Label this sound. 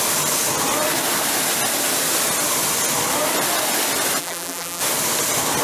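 rowing machine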